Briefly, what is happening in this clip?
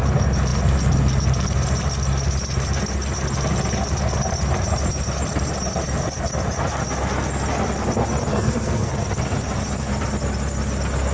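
Snow-clearing motor grader's diesel engine running steadily as the machine drives past and moves off, with a steady high-pitched whine above the engine.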